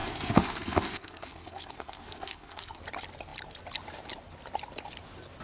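Footsteps crunching through dry leaves for about the first second, then quieter close sniffing and scattered small crackles from a Samoyed nosing around near the microphone.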